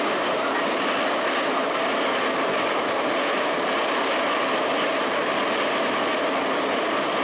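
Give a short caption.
Ezh3 metro car heard from inside while running between stations.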